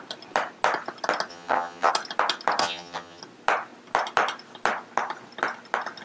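Chalk writing on a blackboard: a quick, irregular run of sharp taps and short scrapes, about three a second.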